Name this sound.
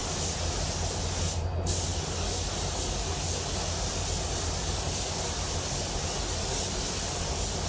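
spray gun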